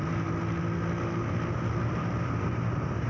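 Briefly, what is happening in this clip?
Steady engine and road noise of a motorcycle riding through a road tunnel.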